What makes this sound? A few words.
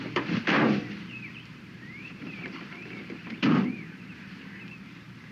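car door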